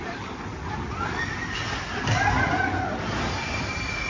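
Expedition Everest roller coaster train rolling on its steel track with a loud, steady rumble. Its wheels squeal through a curve about one and a half seconds in, and a steady high whine joins near the end as the train starts to climb.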